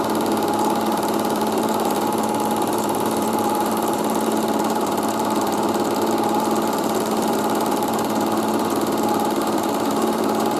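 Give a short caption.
Super 8 film projector running steadily, a constant mechanical whirr and clatter from its motor and film transport with a fixed hum.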